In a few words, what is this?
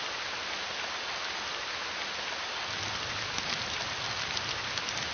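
rain and thunder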